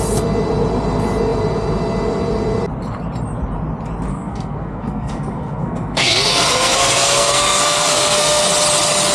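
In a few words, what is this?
angle grinder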